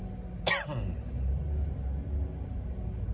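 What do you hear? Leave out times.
Steady low rumble inside a 2021 Chevrolet Equinox's cabin.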